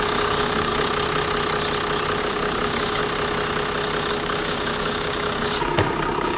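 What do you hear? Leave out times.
A car's engine idling steadily.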